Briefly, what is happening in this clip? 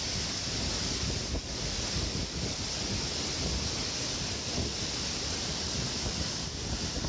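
Waterfall pouring and a shallow stream rushing over stones, a steady rush of water, with wind buffeting the microphone.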